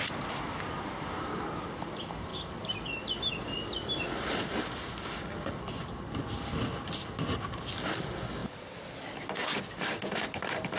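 Gloved hand twisting the plastic cap of a car's coolant expansion tank: a quick run of rubbing scrapes and clicks near the end. Before that, a faint outdoor background with a bird chirping a few times.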